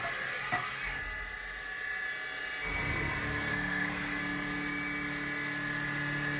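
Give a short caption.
2001 Haas VF-2B CNC vertical mill running, its spindle driving an end mill that is cutting circular pockets into a round metal plate, with a steady pitched hum and whine.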